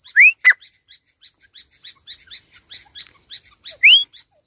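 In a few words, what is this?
francolin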